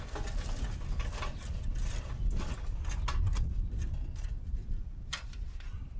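Lit charcoal briquettes poured from a metal chimney starter, clattering and tumbling into a metal charcoal basket in a run of irregular clinks. Wind rumbles on the microphone underneath.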